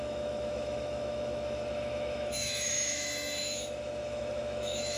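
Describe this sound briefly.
Tool post grinder's wheel running with a steady whine while grinding the teeth of a horizontal mill cutter.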